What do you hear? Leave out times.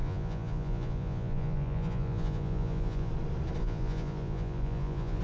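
Semi-truck's diesel engine running steadily, heard from inside the cab at low road speed, with a deep, even drone and road rumble.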